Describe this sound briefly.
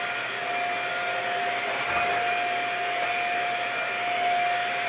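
Vacuum cleaner switched on.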